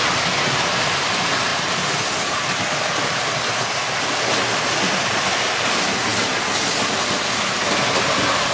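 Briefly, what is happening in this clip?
Märklin H0 model train, a BR 103 electric locomotive hauling tin-plate TEE coaches with sliding pickup shoes, running on metal track: a continuous rattling running noise of wheels, pickup shoes and motor.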